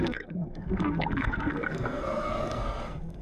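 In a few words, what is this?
scuba regulator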